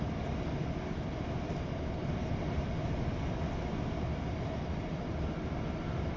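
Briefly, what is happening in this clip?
Engine and road noise heard from inside a vehicle driving at speed on a highway.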